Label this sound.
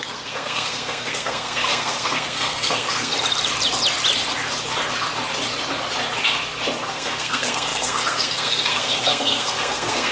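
birds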